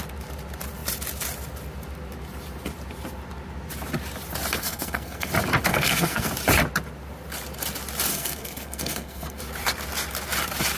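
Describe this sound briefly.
Tissue paper crinkling and rustling as a parcel is wrapped and taped, in many small crackles.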